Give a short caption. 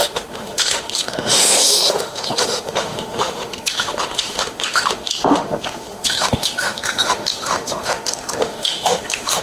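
A woman chewing and biting spicy pork bone marrow.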